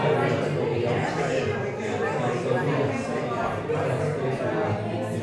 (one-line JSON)
{"title": "neoscenes: barbecue at Don and Anas place", "date": "2010-12-04 21:15:00", "latitude": "-39.92", "longitude": "175.06", "altitude": "41", "timezone": "Pacific/Auckland"}